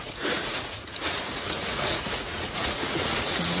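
Plastic shopping bag rustling and crinkling as fingers work a tight knot in its handles loose, getting busier toward the end until it comes undone.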